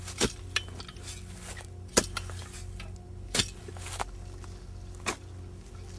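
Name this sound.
digging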